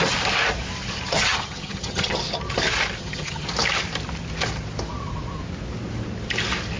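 Hands scrubbing and squeezing a mass of slimy eels in a stainless-steel bowl of water, the last wash before the eels are clean: irregular wet squelching and sloshing strokes, with a pause of about a second and a half past the middle.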